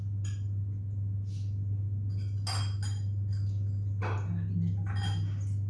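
Cutlery clinking and scraping against plates and bowls as people eat. There are scattered light clinks, the sharpest about two and a half seconds in, over a steady low hum.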